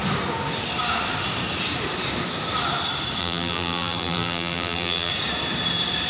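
Vande Bharat Express train running past: a steady noise of wheels on rails with a faint high-pitched wheel squeal over it.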